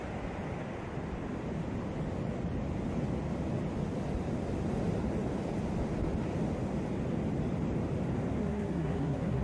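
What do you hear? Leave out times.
Ocean surf.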